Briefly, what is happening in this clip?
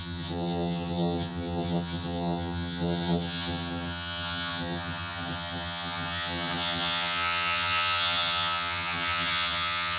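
Airbus A319 jet engines running on the runway.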